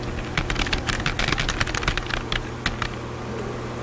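Typing on a computer keyboard: a quick run of key clicks from about half a second in until about three seconds in, over a faint steady hum.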